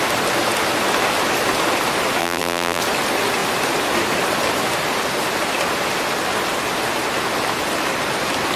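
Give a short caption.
Steady rain falling, a light drizzle, with a few single drops ticking a little louder now and then.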